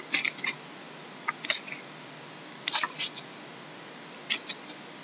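Stiff trading cards being slid and flicked over one another as the front card of a hand-held stack is moved to the back: about four pairs of short clicks, one pair every second and a half or so.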